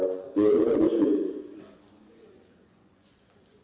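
A man's voice laughing, drawn-out and hooting, heard over a video link. It stops after about a second and a half, leaving low room noise.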